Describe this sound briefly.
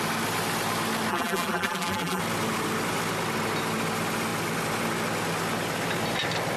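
Farm tractor engine idling steadily.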